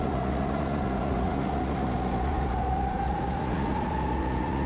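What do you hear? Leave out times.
Kart engine running hard at high revs, its pitch slowly climbing and falling with the throttle.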